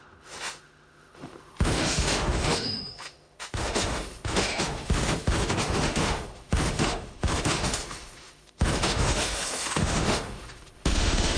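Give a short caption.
A gunfight with rapid gunfire; bullets strike a car's body and break its glass.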